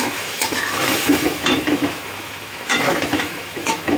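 A spatula stirring fried pointed gourd in a thick sesame paste in a pan, knocking against the pan about four times, with a faint sizzle underneath.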